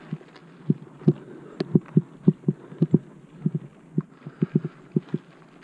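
Mountain bike rolling down a rocky, loose-gravel trail: irregular sharp knocks and rattles, several a second, as the tyres hit stones, over a faint crunch of tyres on gravel.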